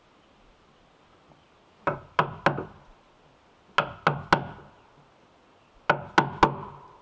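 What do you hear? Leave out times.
Hand tool striking hard wood on a log-cabin door, sharp knocks in quick bursts of three or four.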